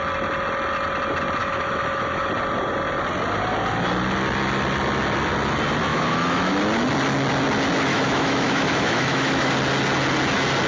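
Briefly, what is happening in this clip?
Electric motor and propeller of an E-flite Apprentice RC trainer plane, heard from its onboard camera.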